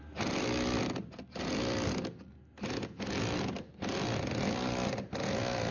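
Cordless Metabo impact wrench hammering in a series of bursts, each up to about a second long, as it drives the centre bolt of a two-arm puller to draw the output flange off the gearbox.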